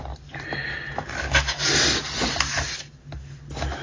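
Paper pages of a large colouring book being turned by hand: a dry rustle and swish of paper, loudest about two seconds in, with light hand rubbing on the page.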